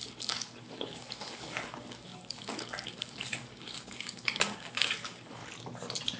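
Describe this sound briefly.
Two people biting and chewing crispy fried chicken close to the microphone: irregular crunches and mouth sounds, over a faint low hum.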